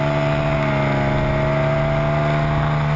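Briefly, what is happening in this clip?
Sport motorcycle's V-twin engine at full track pace, heard from on board.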